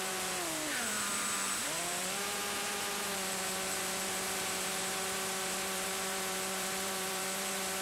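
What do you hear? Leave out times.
Electric motor and propeller of a Skywalker FPV plane droning steadily under a heavy hiss.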